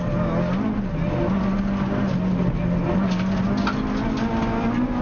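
Renault Clio Sport rally car's engine heard from inside the cabin, running loud under way on a stage. Its pitch dips briefly about a second in, then climbs slowly, over steady road and tyre noise.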